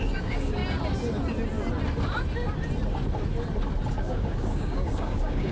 Донецька область, Украина - Беседы и пение в автобусе
Беседы в салоне и пение песен пассажирами